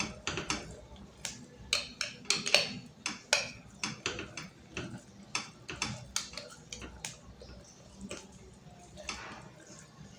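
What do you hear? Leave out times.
Metal spoon clinking and scraping against the inside of a glass jar while stirring thick cooked condensed milk, in irregular clicks and knocks throughout.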